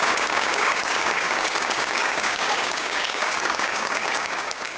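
Audience clapping steadily in applause, dying down near the end.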